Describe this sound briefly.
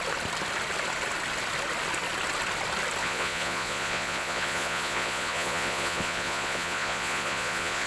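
Rocky stream of water tumbling over boulders in small cascades: a steady, even splashing rush, bright and hissy with little low rumble.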